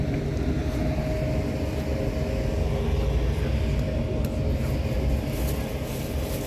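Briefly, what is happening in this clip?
Steady low rumble of outdoor urban background, like road traffic, with a faint steady hum and a few light ticks.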